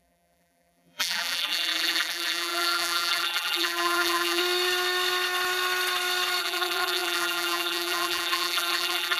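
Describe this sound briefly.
Small pieces clicking and knocking as they are dropped into the steel bowl of an electric blade coffee grinder.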